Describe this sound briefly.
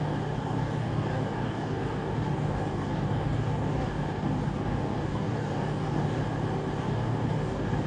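Diesel train engines running steadily: a Class 222 Meridian diesel multiple unit drawing into the platform beside a standing train.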